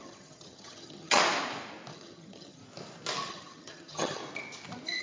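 Badminton rally: three sharp racket strikes on a shuttlecock about a second apart, the first the loudest, each echoing through the sports hall, with brief rubber shoe squeaks on the court floor near the end.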